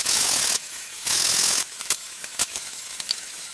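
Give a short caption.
Hand saw cutting through a thick wooden post clamped to a workbench, in long back-and-forth strokes.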